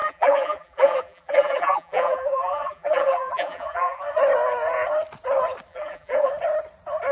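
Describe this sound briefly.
A pack of beagles baying as they run a rabbit's track, a dense run of overlapping howling cries.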